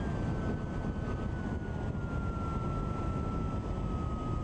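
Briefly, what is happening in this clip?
Electric motor and propeller of an Apprentice S 15e RC trainer plane in flight, a whine whose pitch falls and rises several times as the motor speeds up and slows down. It sits over heavy wind rush on the microphone of the camera strapped under the fuselage.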